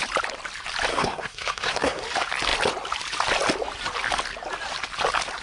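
Several people wading barefoot through a shallow stream, their feet sloshing and splashing in the water with each step, in quick irregular succession.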